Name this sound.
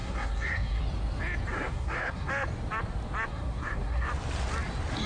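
duck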